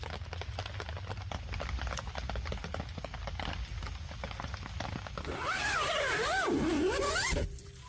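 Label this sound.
zipper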